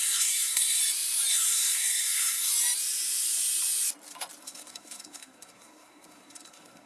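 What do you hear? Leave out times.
Angle grinder with a cutoff wheel cutting sheet steel and stainless pipe in several loud runs, with a quieter gap of handling clicks between them.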